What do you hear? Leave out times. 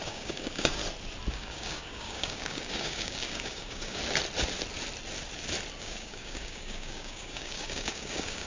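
Clear plastic packaging bag crinkling and rustling as it is pulled off a bunch of artificial plastic flowers.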